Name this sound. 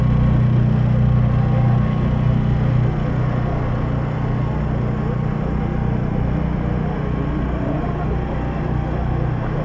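engine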